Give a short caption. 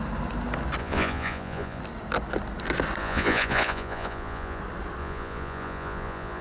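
Steady hum of distant street traffic.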